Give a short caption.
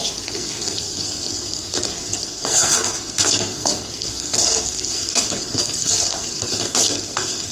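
Shallots, garlic and dried red chillies sizzling in oil in a metal kadai while a steel spoon stirs them, with irregular scraping strokes of the spoon against the pan over a steady frying hiss.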